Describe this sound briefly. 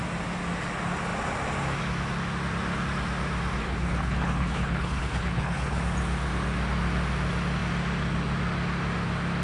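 Cessna 210's six-cylinder piston engine and propeller running at taxi power, a steady drone that grows slowly louder as the aircraft approaches.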